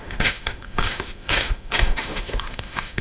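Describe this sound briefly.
A deck of oracle cards being shuffled and handled by hand, giving a run of quick papery slaps and rustles.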